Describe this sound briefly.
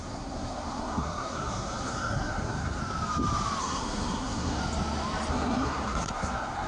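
Emergency vehicle siren wailing, slowly rising and falling in pitch.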